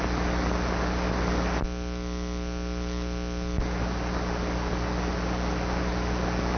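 Steady mains hum and hiss from an old film soundtrack with no sound recorded. Two sharp clicks come about two seconds apart, about one and a half and three and a half seconds in; between them the hiss drops away and a buzzy hum is left.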